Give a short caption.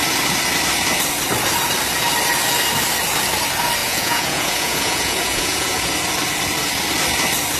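Wood-Mizer WM4500 band sawmill running, its band blade sawing through a log with a steady hiss.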